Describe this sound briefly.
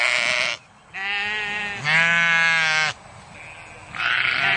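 Sheep bleating: about five wavering, quavering bleats in quick succession.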